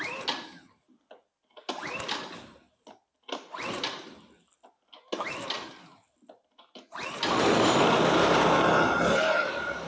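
Honda inverter generator being pull-started on choke after long storage: four pulls of the recoil starter, each a short rising-then-fading whir of the engine cranking over without firing, about two seconds apart. On the fifth pull, about six and a half seconds in, the engine catches and runs loud and steady, then settles to a quieter steady run near the end.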